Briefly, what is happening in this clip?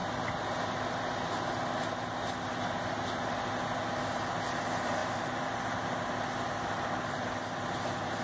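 Vermeer HG8000 horizontal grinder with its 1,000 hp turbocharged engine running loudly and steadily while it shreds trees.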